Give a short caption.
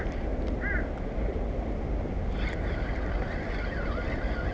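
A bird calling.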